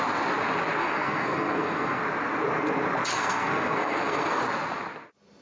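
Steady rushing outdoor street ambience that fades out about four and a half seconds in, leaving near silence.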